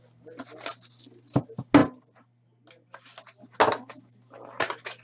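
Plastic shrink wrap crinkling and tearing as it is pulled off a cardboard box of hockey cards, then the box and a card pack being handled: a run of short rustles and sharp snaps, the loudest about two seconds in, over a faint steady hum.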